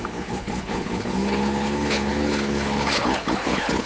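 Can-Am Maverick X3 UTV engine running under load, climbing a steep rock ledge. It is held at steady revs, then wavers unevenly for about a second near the end before settling again.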